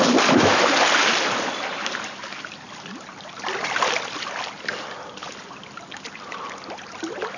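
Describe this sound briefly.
Rocks being set on the rim of a lined pond.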